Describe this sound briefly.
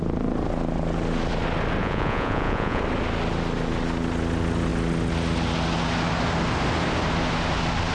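Helicopter in flight: steady rotor and engine noise with a low, unchanging hum.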